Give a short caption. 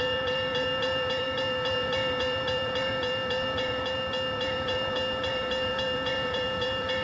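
Railroad grade-crossing warning bell ringing in rapid, even strikes without a break, loud and unchanging: the crossing signal is activated for an approaching train.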